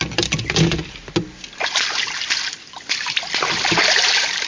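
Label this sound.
fish splashing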